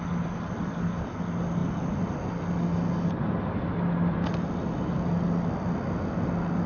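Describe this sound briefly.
Road traffic at an intersection.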